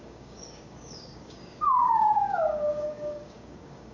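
A dog gives a single howl about two seconds in, sliding steadily down in pitch over about a second and a half.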